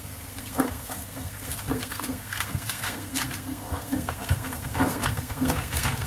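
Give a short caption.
Hands pressing and patting a crumbly cheese-and-egg dough flat on a parchment-lined baking tray: irregular soft pats with the baking paper rustling.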